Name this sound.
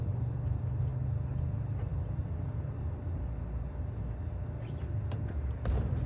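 BMX bike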